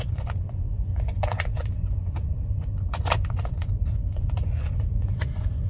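Crinkling and rustling of a ration cookie packet being handled and opened: many small irregular crackles and clicks, over a steady low hum.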